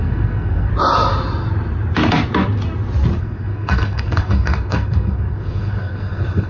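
A short breath, then a run of light clicks and taps in two clusters, about three and then five, from something small being handled.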